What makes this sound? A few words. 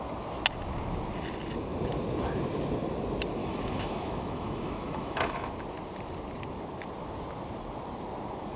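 ocean waves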